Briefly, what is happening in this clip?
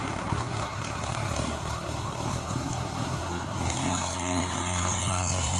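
Tractor diesel engine working under load as it drags a land leveler through loose soil. The engine note swells and eases repeatedly as the tractor pushes into and backs off the heaps.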